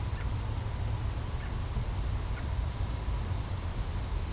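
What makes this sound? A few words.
animal call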